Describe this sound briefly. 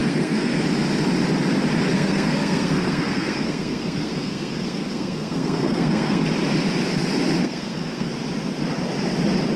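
Heavy surf breaking on a sandy beach, the wash swelling and easing in slow surges, with wind buffeting the microphone.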